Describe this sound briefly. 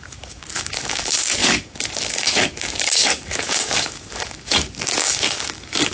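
Hands squishing, stretching and pressing a big mass of glossy slime mixed with small beads, giving clusters of quick wet clicks and pops as air pockets burst.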